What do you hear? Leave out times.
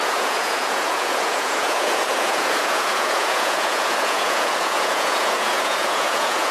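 Fast-flowing stream rushing over rocks and small rapids, a steady even rush of water.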